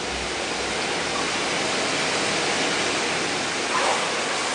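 Steady rushing of water in a plunge pool, with a brief small swell about four seconds in.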